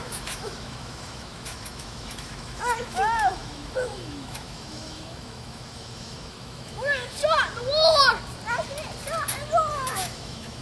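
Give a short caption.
Children playing on a trampoline, giving high, wordless shouts and calls in short clusters.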